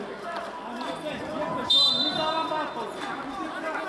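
A referee's whistle blows one short, high, steady blast about two seconds in, restarting the wrestling bout, over the murmur of a large arena crowd.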